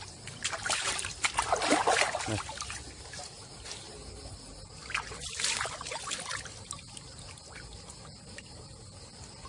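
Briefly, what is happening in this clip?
Water splashing and sloshing as hands clean a rat carcass in shallow water, in two bouts.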